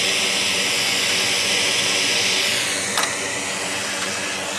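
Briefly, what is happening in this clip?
Steady hiss of blowing air from a hot air rework station over a fan hum.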